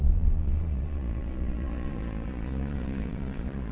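Single-engine turboprop airplane flying overhead: a low engine drone with a steady hum, loudest at the start and slowly fading away.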